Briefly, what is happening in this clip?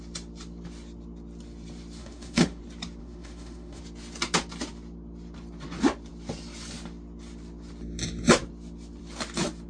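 A cardboard shipping box being handled and opened by hand: scratching, rubbing and sharp clicks of cardboard and packing tape, in bunches and single snaps. A steady low hum from a running air conditioner lies underneath.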